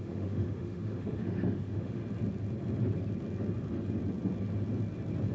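Diesel-hauled passenger train running: a steady low rumble of locomotive and wheels on the track, with one brief sharper peak about one and a half seconds in.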